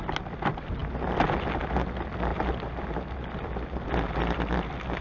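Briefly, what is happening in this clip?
Wind buffeting the microphone: a steady low rumble with many small crackles over a constant noise.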